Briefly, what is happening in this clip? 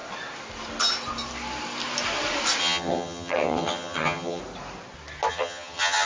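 Clinks and knocks of a stainless-steel mixer-grinder jar being handled as it is loaded with soaked grains and its lid fitted.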